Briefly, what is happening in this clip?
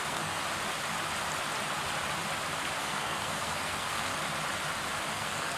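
Fast mountain river rushing over rocks in white-water rapids: a steady, even rush of water.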